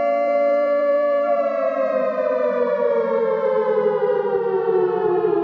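Civil defense siren sounding a steady multi-tone wail, then winding down in pitch from about one and a half seconds in, and starting to rise again near the end.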